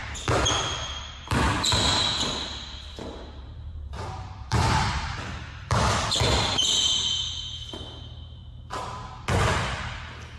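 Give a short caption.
A basketball bouncing and being dribbled on an indoor court, each bounce echoing in a large gym, with short high squeaks of sneakers on the floor between them.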